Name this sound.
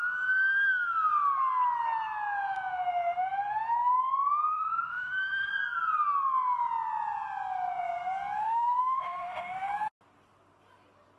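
ambulance siren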